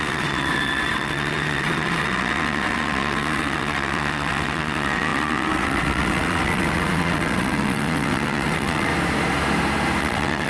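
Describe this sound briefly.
Transport for Wales Class 158 diesel multiple unit running past along the platform and drawing away, its diesel engines droning steadily.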